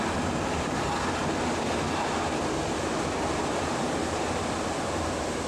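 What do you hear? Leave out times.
Berlin U-Bahn D57 prototype train running into an underground station and along the platform: a steady rumble of wheels on rail and running gear that slowly gets quieter as the cars pass.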